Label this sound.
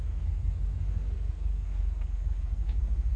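car engine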